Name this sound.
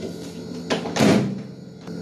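oven door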